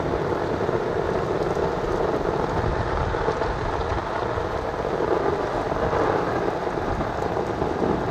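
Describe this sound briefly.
Steady rain falling on shallow standing water in a street gutter, mixed with water running into a curb drain grate as the leaves clogging it are cleared.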